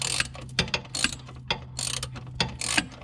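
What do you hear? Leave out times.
Hand ratchet clicking stroke after stroke as it backs out a rear shock mounting bolt that has already broken free.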